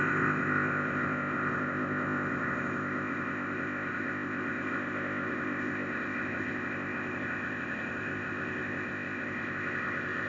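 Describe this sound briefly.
Motorcycle engine running at a steady cruise heard from the rider's position.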